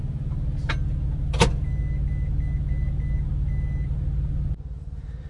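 Microwave oven door clicking shut, then its keypad beeping as the cooking time is entered: about six short, evenly spaced beeps and one longer beep. A steady low hum runs underneath and drops abruptly near the end.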